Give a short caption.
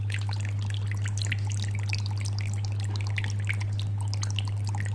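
Small homemade cement tabletop waterfall fountain running: water trickling and dripping steadily over the cement rocks into the basin, over a steady low hum from its submersible aquarium water pump.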